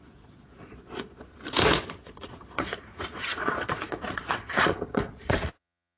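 Cardboard box tear strip ripped open with a sharp tear about one and a half seconds in, followed by cardboard and paper rustling and sliding as the inner box and instruction sheet are pulled out. The sound stops abruptly near the end.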